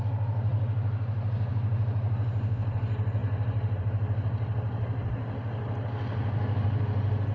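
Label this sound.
diesel locomotive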